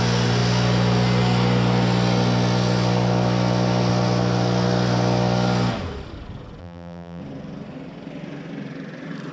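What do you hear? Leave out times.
Stihl BR 700 two-stroke backpack blower running at full throttle, clearing snow off the sidewalk: a loud, steady drone.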